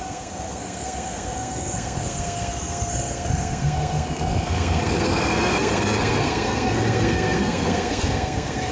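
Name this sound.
crossing alarm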